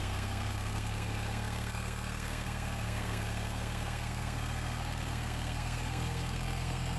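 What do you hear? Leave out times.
Massey Ferguson 241 tractor's three-cylinder diesel engine running steadily while pulling an earth scraper loaded with sand, a low drone heard from the driver's seat.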